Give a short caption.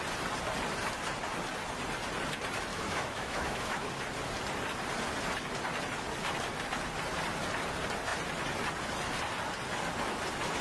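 Steady rain falling on a wet paved road, puddles and roadside plants: an even, unbroken hiss of drops.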